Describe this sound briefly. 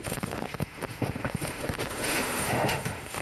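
Handling noises of someone getting into a car's driver seat: rustling, clicks and knocks.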